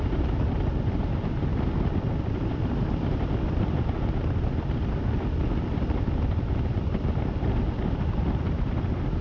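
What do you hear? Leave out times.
Helicopter in flight: a loud, steady noise of rotor and turbine, unchanging throughout.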